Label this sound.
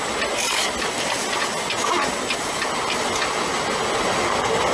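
ticking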